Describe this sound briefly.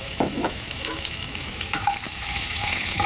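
Chopped onions sizzling steadily in hot oil with whole spices in a non-stick kadai, the oil hot enough to crackle.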